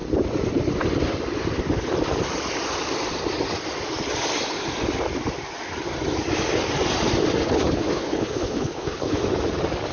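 Ocean waves surging and breaking against a rocky shoreline just below, the wash swelling and easing several times, with wind buffeting the microphone.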